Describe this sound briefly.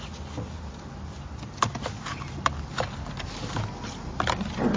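Puppies' and a dog's paws and claws tapping and scuffing on a plywood board, scattered light clicks over a low steady hum.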